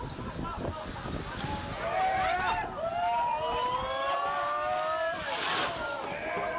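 Several people exclaiming and shouting over one another, some in long drawn-out cries that rise and fall in pitch, over a steady low rumble of wind and a moving vehicle.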